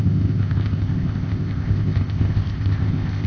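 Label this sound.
tractor engine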